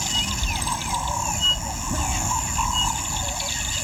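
Daytime African bush ambience: a steady insect drone with a bird repeating a short high whistled note about every second and a half, over a low rumble.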